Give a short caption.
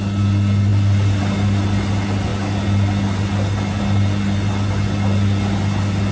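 Samsung and Gorenje front-loading washing machines running their wash cycles, drums turning bulky loads of laundry, with a steady motor hum and small swells as the loads tumble.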